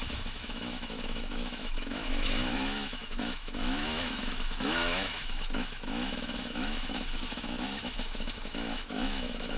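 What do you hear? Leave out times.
Husqvarna TE250 enduro motorcycle engine under load on a steep rocky climb, its pitch rising and falling as the throttle is worked, with the bike clattering over loose rocks.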